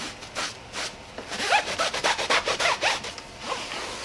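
A cloth towel rubbing back and forth on a tire's rubber sidewall, wiping off foaming tire cleaner and loosened grime, in quick irregular strokes that bunch up and grow louder in the middle.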